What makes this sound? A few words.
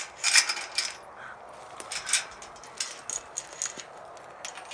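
footsteps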